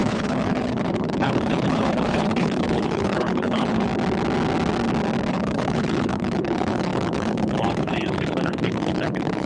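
Antares rocket's first stage, its two AJ26 kerosene–liquid oxygen engines, heard from the ground during ascent: a steady low rumble with crackling running through it.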